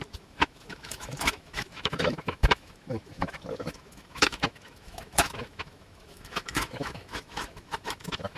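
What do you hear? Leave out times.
A kitchen knife cutting white bass fillets on a wooden cutting board: irregular taps and knocks of the blade striking the board.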